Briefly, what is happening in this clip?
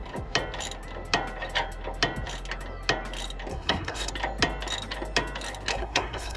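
Hand ratchet wrench clicking in quick runs of strokes as a bolt is turned.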